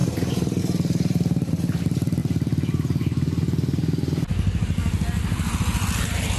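Small motorcycle engine running steadily with a fast, even low pulse; its sound changes abruptly about two-thirds of the way through.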